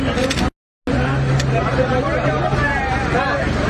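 Voices talking in a room, with the audio cutting out completely for about a third of a second near the start, then a low steady hum under the voices for a couple of seconds.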